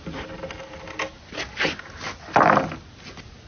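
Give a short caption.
Pneumatic nail gun firing nails through plywood gusset plates into a wooden truss joint.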